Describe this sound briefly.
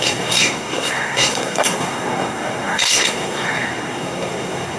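Crisp bakarkhani flatbread being broken by hand and pressed into milk in a stainless steel plate.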